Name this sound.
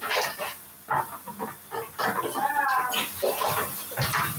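dog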